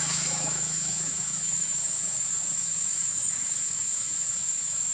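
A steady low mechanical hum, like an engine idling, under a constant high-pitched whine, with a brief rush of noise at the very start.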